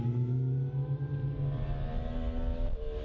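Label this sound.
race car engine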